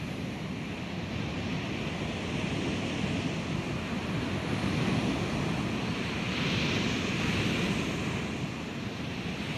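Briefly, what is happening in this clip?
Sampled recordings of ocean waves crashing, layered into a continuous wash of surf with several overlapping swells.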